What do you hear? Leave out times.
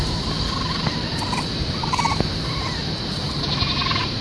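Young raccoon calling.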